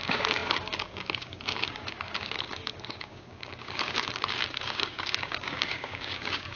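Plastic Amazon courier mailer crinkling and rustling as hands pull it apart and tear it open, in irregular crackly bursts that thin out about three seconds in and pick up again.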